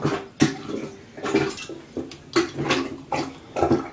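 A toilet plunger working in a clogged toilet bowl, water sloshing and splashing with each stroke, about two strokes a second.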